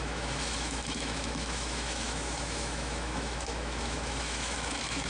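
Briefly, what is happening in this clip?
Thick, wet blue paste squelching and crackling as hands squeeze, press and knead soaked sponges in a stainless steel sink, over a steady low hum.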